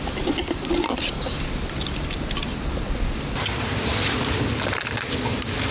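Small clicks and rustles of a stainless steel camping mug with a red sleeve being handled, busiest in the second half, over a steady low outdoor rumble.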